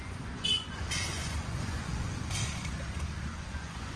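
Steady low rumble of street traffic, with a few short crinkles of a plastic bag being handled.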